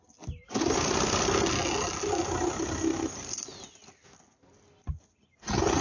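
Electric saw run in two bursts, notching the opening for the light's box in the wall; after each burst the motor winds down with a falling whine. A single sharp knock between the two runs.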